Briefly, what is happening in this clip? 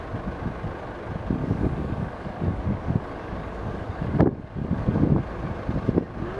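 Outdoor construction-site ambience: wind gusting on the microphone in irregular surges over a low, steady rumble of heavy machinery.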